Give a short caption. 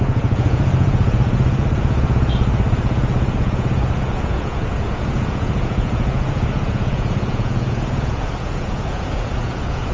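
Road traffic running steadily: car engines idling and creeping in a slow queue, with a motorcycle among them, giving a continuous low rumble.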